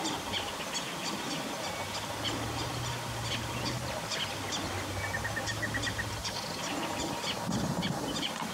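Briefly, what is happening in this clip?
Small birds chirping: a dense run of short, high chirps and ticks, with a faint low hum that comes and goes.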